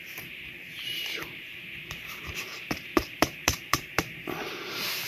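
Pokémon trading cards being handled and flicked through one by one: a quick run of about six sharp card snaps past the middle, over a faint steady hiss.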